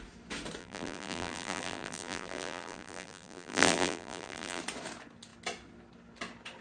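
Kitchen work sounds: irregular clicks and knocks of dishes and utensils at the stove and counter, with a louder short clatter about three and a half seconds in.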